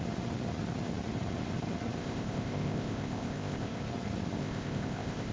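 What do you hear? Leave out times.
Full-scale Rotating Detonation Rocket Engine combustor firing steadily in a long burn: a loud, unbroken roar with a constant mid-pitched tone running through it.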